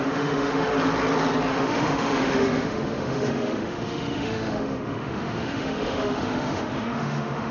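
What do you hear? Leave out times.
A field of race car engines running laps on a short oval.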